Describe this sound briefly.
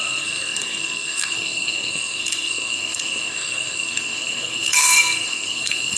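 Steady high chirring of crickets, with a few faint ticks.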